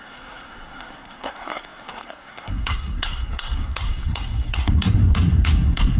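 A hammer driving a metal tent peg into the ground: a run of about eleven sharp strikes, about three a second, starting about two and a half seconds in, the first few with a faint metallic ring, over a low rumble.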